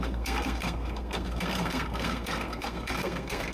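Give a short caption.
Unique Art tin litho wind-up GI Joe and K9 pups toy walking under its clockwork spring. It makes a long run of rapid, irregular tin clicks and clatter, with the hinged helmet rattling as it steps.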